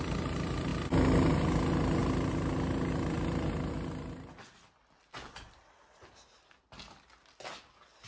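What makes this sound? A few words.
drilling rig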